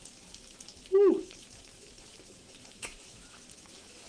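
Cowboy steak sizzling on a piping hot grill plate: a steady frying hiss. A man's short "woo" cuts in about a second in.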